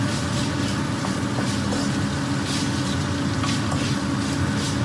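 Stir-fry of stink beans, shrimp and minced chicken sizzling in a non-stick wok, stirred and scraped with a wooden spatula in a run of short strokes, over a steady low hum.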